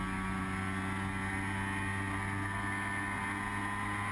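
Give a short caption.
The rotary engine of an IT7-class Mazda RX-7 running hard at race speed.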